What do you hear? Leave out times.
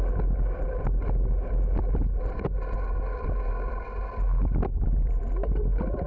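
A bicycle rolling over concrete sidewalk and asphalt, with a steady low rumble and frequent knocks and rattles as it goes over bumps and cracks, and wind buffeting the microphone.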